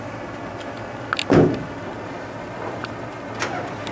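A short click, then one loud, sharp thump about one and a half seconds in that dies away quickly, over low room noise.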